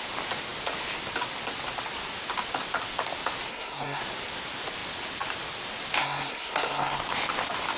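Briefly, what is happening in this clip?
Typing on a laptop keyboard.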